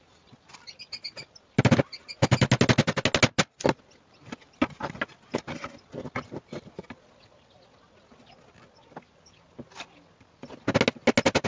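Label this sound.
hammer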